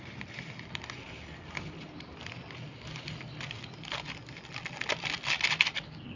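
A plastic-foil seasoning sachet crinkling as broth powder is shaken out of it into a metal bowl: faint scattered crackles, with a denser burst of crinkling near the end.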